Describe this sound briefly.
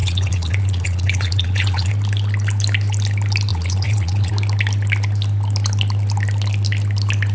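Small tabletop waterfall fountain running: water trickles and drips down cement rockwork into the basin in many small, irregular splashes. Under it, the loudest thing is a steady low hum from the submersible aquarium pump that drives it.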